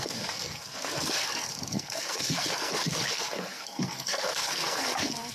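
A redfish splashing repeatedly at the surface of shallow water, the splashes coming in irregular surges.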